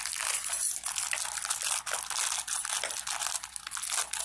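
Crinkly shiny wrapper of an L.O.L. Surprise toy crinkling and crackling in the fingers as it is squeezed and picked at to find where it opens, a continuous rustle of small crackles.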